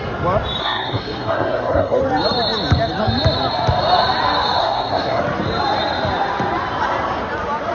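A basketball being dribbled on a gym's hard floor, a few sharp bounces echoing in a large hall, under players' and spectators' voices. A thin steady high tone sounds on and off through it.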